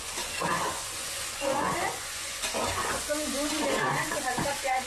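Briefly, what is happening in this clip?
Sliced onions sizzling in hot oil in an aluminium pressure cooker.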